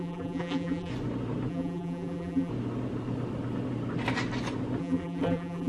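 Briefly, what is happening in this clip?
Scattered clinks and knocks of a utensil and cookware being handled at a pan on the stove.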